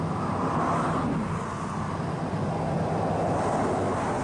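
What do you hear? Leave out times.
Road traffic with a steady engine hum and cars passing in slow swells.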